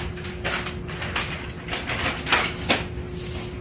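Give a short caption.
A few short, irregular clicks and knocks over a faint steady hum.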